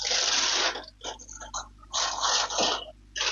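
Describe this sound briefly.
Rustling and crinkling of parcel packaging being rummaged through.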